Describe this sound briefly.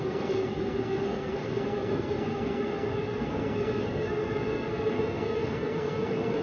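Electric train pulling away, its motor whine rising slowly and steadily in pitch as it gathers speed, over a steady rumble of the wheels.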